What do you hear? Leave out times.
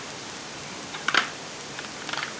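Plastic blocks and a plastic shape-sorter box clicking and tapping as a baby handles them: a few scattered light clicks.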